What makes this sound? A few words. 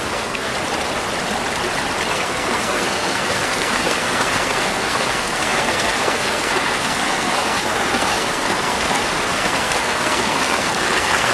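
flowing water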